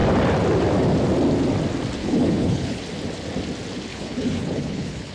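A sudden thunderclap, then a long rolling rumble of thunder that swells a few times over steady rain and fades out toward the end.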